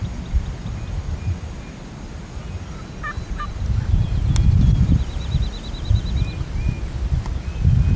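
Wild tom turkey gobbling: a rapid rattling call about five seconds in, preceded by a few short calls and a sharp click, over a low steady rumble.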